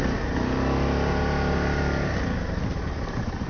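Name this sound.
ATV engine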